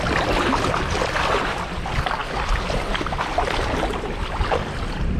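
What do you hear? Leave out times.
Wind buffeting the microphone with a steady low rumble, while choppy lake water laps and splashes close by in many small, irregular slaps.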